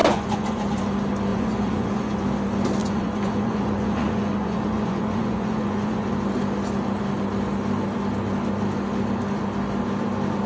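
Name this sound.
grill basket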